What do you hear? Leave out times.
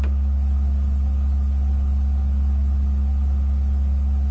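Pipe organ holding a deep, unchanging low note with a quieter tone above it and faint higher pitches, with no attack or change.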